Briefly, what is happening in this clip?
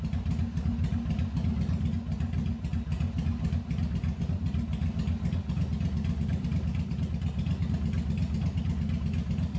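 1988 Yamaha Virago 1100's air-cooled V-twin idling at operating temperature as a steady low rumble, while its twin carburettors are being balanced.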